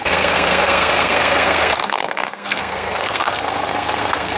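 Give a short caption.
A car engine idling as the car's tyre rolls over toy cars and other objects, with several short bursts of crunching and cracking as they are crushed. The takes are cut together, so the background engine sound changes abruptly several times.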